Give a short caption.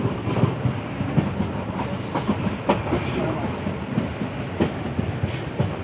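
A moving train heard from a carriage window: the steady rumble of the carriage running along the track.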